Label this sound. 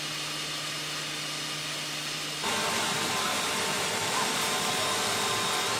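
excavator engine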